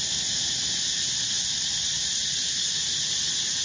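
Insect chorus in the trees: a dense, steady, high-pitched drone that does not change.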